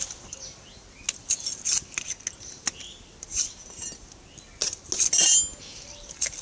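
Raw eggs being cracked open by hand over a small steel bowl: faint clicks and shell crackle, then a short burst of sharp cracks and crackling a little past halfway as the second egg's shell breaks.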